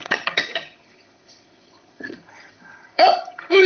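A click right at the start, then soft short vocal sounds. Near the end come two loud, brief, high-pitched vocal exclamations, the second one gliding in pitch.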